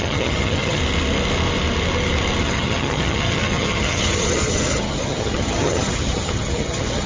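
Industrial single-needle lockstitch sewing machine running, stitching piping onto a garment facing through a folder attachment, over a steady motor hum. The higher part of the machine noise thins about halfway through.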